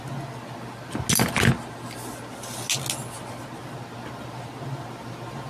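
Spring-loaded desoldering pump snapping as it sucks molten solder off a resistor lead on a circuit board: two loud sharp clicks about one and a half seconds in, then two fainter clicks near the three-second mark.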